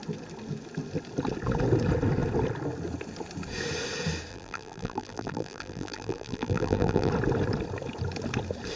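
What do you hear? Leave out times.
Scuba regulator breathing, heard underwater through the camera housing.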